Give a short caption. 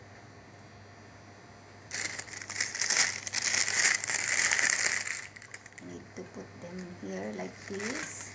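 A thin plastic bag crinkling as it is handled and opened.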